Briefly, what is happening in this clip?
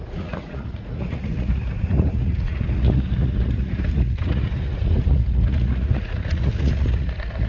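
Wind buffeting the microphone of a camera riding on a mountain bike, with knocks and rattles from the bike going over rough trail.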